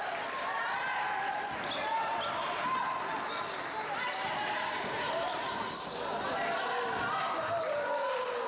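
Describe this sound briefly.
Basketball bouncing on the gym floor during a game, under many overlapping indistinct voices of players and spectators, echoing in a large hall.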